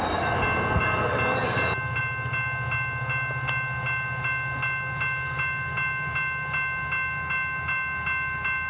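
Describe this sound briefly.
Railroad crossing bell ringing steadily at an even beat while a SunRail MP32PH-Q diesel locomotive and its bilevel coaches approach and pass.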